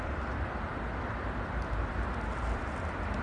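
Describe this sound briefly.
Steady outdoor background noise: a low rumble with a soft hiss over it, unchanging throughout.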